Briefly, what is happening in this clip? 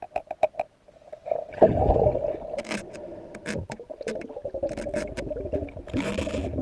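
Underwater sound of a gold sniper working a streambed by hand: gravel scraping and pebbles clicking against each other, over a steady hum.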